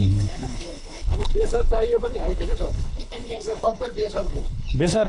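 Speech: men talking, with a low steady rumble underneath from about a second in.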